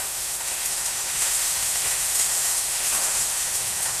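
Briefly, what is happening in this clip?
Diced potatoes and pointed gourd sizzling in hot oil in a non-stick wok, with a few knocks of a wooden spatula stirring them.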